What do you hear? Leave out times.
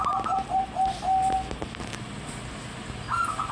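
Zebra dove (perkutut) cooing.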